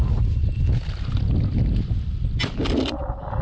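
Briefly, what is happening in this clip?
Wind rumbling on the microphone and footsteps crunching through dry grass.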